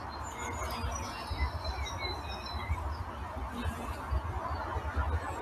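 Wild birdsong: a run of short, high chirping phrases, mostly in the first half, over a low steady rumble.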